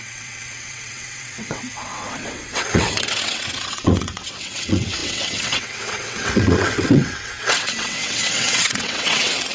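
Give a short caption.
Battery-powered toy train's small motor whirring as it runs in reverse along its track.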